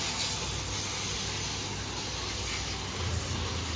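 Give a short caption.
Water spraying from a hose onto a tractor's bodywork as it is washed.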